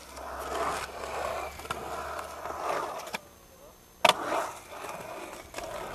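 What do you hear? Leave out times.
Skateboard wheels rolling on a concrete bowl, the roar swelling and fading as the board carves the walls.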